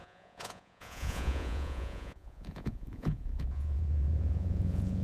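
Car ignition: two short clicks of the key, then the engine starts and runs, its pitch rising steadily over the last couple of seconds as it revs and pulls away.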